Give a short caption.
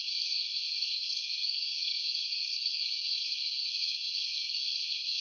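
Steady, high-pitched insect chorus, an unbroken shrill trilling with no lower sounds beneath it.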